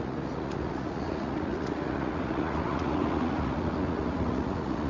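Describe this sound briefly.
City street traffic.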